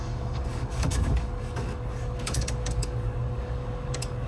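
British Shorthair mother cat purring with a low, steady rumble while a kitten nurses, with scattered small clicks, a quick cluster of them about two seconds in.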